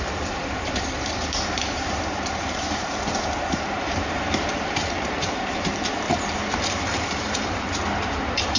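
Ridden horse's hoofbeats on a dirt track, heard as scattered soft clicks over a steady background hiss, with a quick run of sharper clicks near the end.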